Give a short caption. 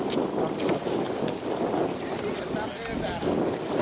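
Wind buffeting the microphone in a steady low rumble.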